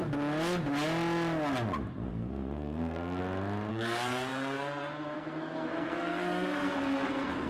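Proton Saga R3 race car's Campro four-cylinder engine revved in a few quick blips, then pulling away, its note rising steadily for several seconds before levelling off to a steady tone near the end.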